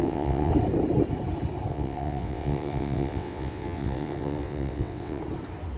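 Tram rolling along its rails, a steady low rumble that slowly grows quieter.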